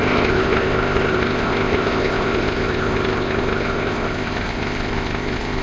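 Engine of a truck-mounted aerial work platform running steadily at idle, with a constant hum.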